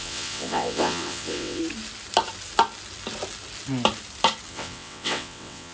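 Fried rice sizzling in a wok as it is stir-fried, with a steady hiss from the frying. The spatula scrapes through the rice and knocks sharply against the pan about five times in the second half.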